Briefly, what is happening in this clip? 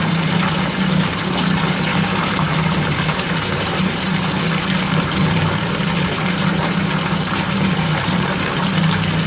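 Steady rush of running water in a bathroom, with a low hum underneath.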